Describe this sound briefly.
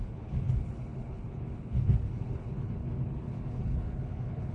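BMW E46's M54 straight-six engine pulling hard at around 4,000 rpm, heard from inside the cabin.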